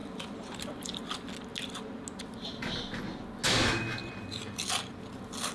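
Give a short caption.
Close, crisp food-and-kitchen sounds: scattered short crunches, clicks and knocks.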